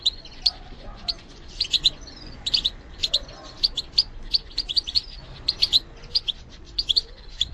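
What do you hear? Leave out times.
European goldfinch singing continuously: rapid runs of high, twittering chirps and trills.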